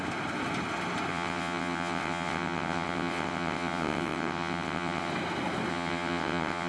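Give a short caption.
Kubota DC-105X combine harvester running while it cuts and threshes rice: a loud, steady mechanical din of engine and machinery.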